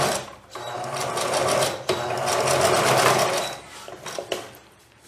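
Singer Facilita electric sewing machine stitching in three short runs with brief pauses between them, sewing reinforcing stitches over the overlapped ends of a waistband elastic. The machine stops about three and a half seconds in, and a few light clicks follow near the end.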